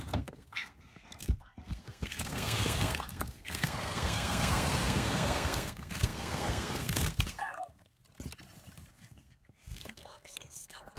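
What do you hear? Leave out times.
Cardboard box being wheeled on a hand truck (dolly).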